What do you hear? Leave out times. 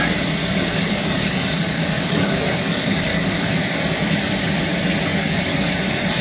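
Kitchen faucet running a steady stream of tap water into a stainless steel sink, left running to flush the water line.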